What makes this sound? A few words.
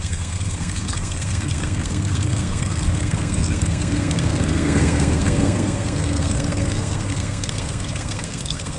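pouring water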